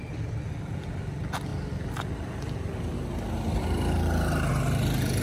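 A motor vehicle's engine running, growing steadily louder through the second half. Two sharp clicks sound a little over half a second apart near the middle.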